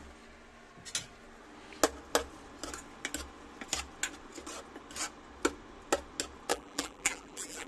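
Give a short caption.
Metal spoon scraping and clinking against a steel bowl and pan.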